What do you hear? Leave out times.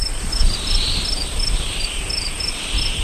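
Night ambience: an owl hooting in several runs of quick repeated notes, over steady cricket chirping and a low rumble.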